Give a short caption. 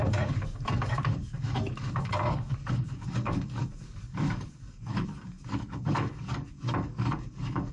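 Irregular clicks, knocks and scraping from hand work with a screwdriver, backing out the angled screw that holds a car's window crank handle and working the handle loose, over a steady low hum.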